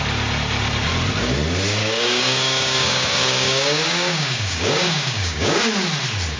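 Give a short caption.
2016 Kawasaki Z1000's 1043 cc inline-four idling through dual Lextek XP13C carbon slip-on silencers, blipped on the throttle again and again.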